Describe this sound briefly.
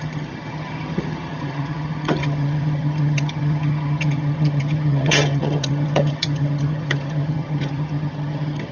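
Scattered sharp clicks, taps and light rattles of a Nikon Speedlight flashgun's plastic housing and metal tweezers being handled as the flash is fitted back together, over a steady low hum.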